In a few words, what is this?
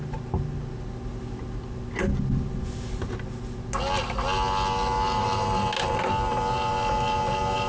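electric motor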